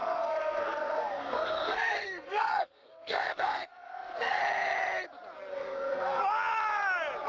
Montreal: Parc Maisonneuve - Parc Maisonneuve
equipment used: Panasonic RR-US395
Chants et Cris de la foule apres le spectacle de la Fête-Nationale du Québec au Parc Maisonneuve